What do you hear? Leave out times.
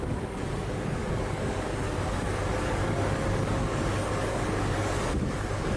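Passenger river-bus catamaran under way: engines running steadily with water rushing past the hull and wind on the microphone.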